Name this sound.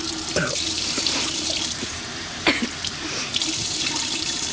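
running water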